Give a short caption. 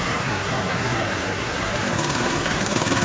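Street traffic with motorbike engines running.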